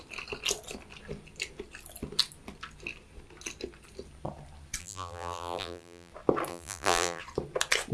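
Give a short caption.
Close-miked eating sounds around a thick slab of raw salmon sashimi: scattered soft wet smacks and mouth clicks.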